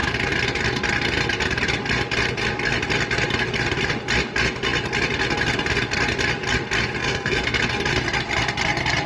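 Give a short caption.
Cadillac CTS-V's supercharged 6.2-litre V8 running steadily at idle, heard from behind the car at its exhaust tips.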